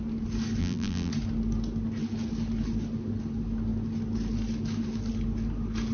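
Cling film crinkling and rustling under rubber-gloved hands as a soft lump of paste is rolled roughly into a stick shape, with a steady low hum underneath.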